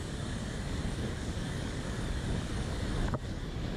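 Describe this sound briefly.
Heavy ocean surf breaking against rocks, a continuous churning rush with wind buffeting the microphone.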